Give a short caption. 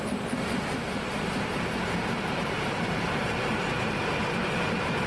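Diesel locomotive's engine running steadily.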